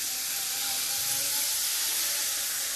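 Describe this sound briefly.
Model train running on plastic track.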